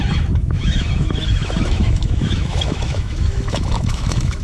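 Spinning reel being cranked to reel in a hooked bass, with light scattered ticking, over a steady rumble of wind on the microphone and water against the boat.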